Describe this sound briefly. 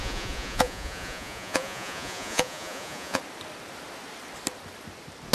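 Matkot rally.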